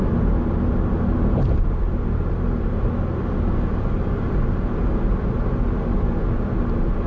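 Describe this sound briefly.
Steady low road and engine noise of a car cruising at speed, heard from inside the cabin, with a few faint brief clicks.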